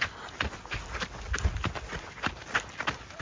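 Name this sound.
footsteps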